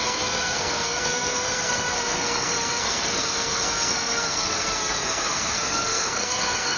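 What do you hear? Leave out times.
Makita 40V XGT brushless 7-1/4-inch rear-handle circular saw cutting full depth through a stack of five 1/2-inch OSB sheets, about 2.5 inches thick. The blade runs steadily under heavy load, its pitch sagging slightly now and then as the motor works.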